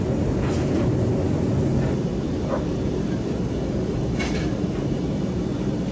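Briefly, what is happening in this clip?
Kitchen machinery running with a steady low rumble, with occasional sharp clicks and clinks scattered through it.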